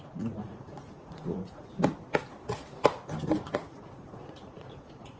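Spoons clicking and scraping on plates as several people eat, with a quick run of sharp clicks in the middle and low murmured voices.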